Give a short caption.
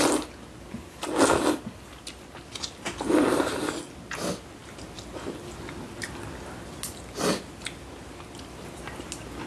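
People slurping kalguksu, knife-cut wheat noodles in broth.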